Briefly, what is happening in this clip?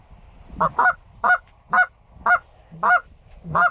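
Canada goose honks.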